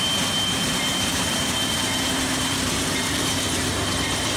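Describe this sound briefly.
Norfolk Southern diesel locomotives passing close by, led by a GE Dash 9-40CW, with a steady low engine rumble and wheel noise.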